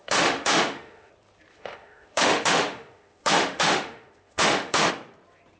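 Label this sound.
pistol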